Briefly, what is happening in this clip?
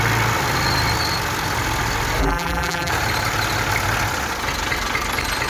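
A vehicle engine idling: a steady low hum over a constant hiss.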